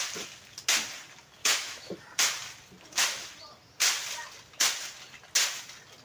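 A stick threshing a heap of dried bean plants, striking it nine times at a steady pace of about one sharp swishing whack every three-quarters of a second, beating the pods to free the beans.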